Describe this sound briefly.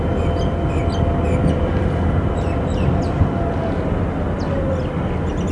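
Steady low rumble of harbour vessels' engines, the departing container ship and its tug, mixed with wind and water noise.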